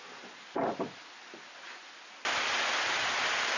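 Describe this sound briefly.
Hammering on wood.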